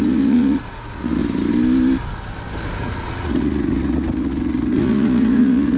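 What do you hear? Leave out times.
Dirt bike engine pulling along a trail.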